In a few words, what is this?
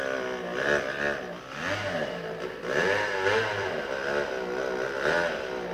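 engine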